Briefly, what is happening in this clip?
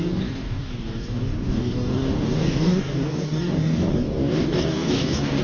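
Off-road enduro motorcycle engines revving up and down, the pitch rising and falling with the throttle.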